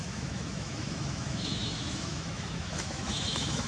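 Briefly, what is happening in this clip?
Steady low outdoor rumble with a few faint clicks.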